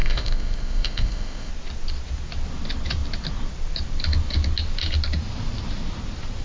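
Computer keyboard typing: short irregular runs of key clicks with pauses between them, over a faint low hum.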